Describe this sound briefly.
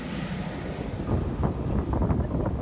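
Wind buffeting the microphone, a loud, uneven low rumble with gusty flutter, together with the running noise of a moving vehicle.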